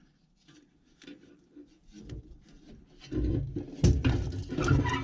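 Handling noise at a corn feeder: a few faint clicks, then from about three seconds in, loud scraping and rubbing with sharp knocks, the loudest about four seconds in.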